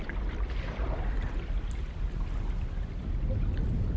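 Steady low rushing water noise with a deep rumble, like underwater or aquarium water ambience, with no distinct events.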